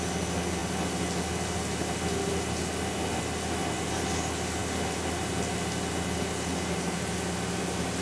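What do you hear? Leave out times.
Leadwell MCH500D horizontal machining center running a machining cycle: a steady mechanical hum with several held tones.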